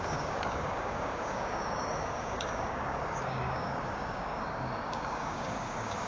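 A 64 mm electric ducted-fan RC model jet in flight: a steady rushing hiss with a thin high whine that wavers slightly in pitch.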